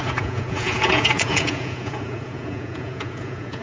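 Small clicks and handling sounds from wires and a plug-in connector being worked at a gate operator's control board, several in the first second and a half, over a steady low hum.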